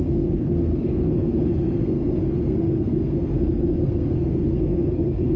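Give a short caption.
Steady airliner cabin drone in flight: engine and airflow noise with a constant low hum, unchanging throughout.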